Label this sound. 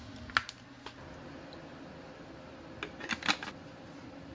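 kitchen sounds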